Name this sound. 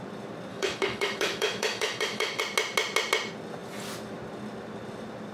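hammer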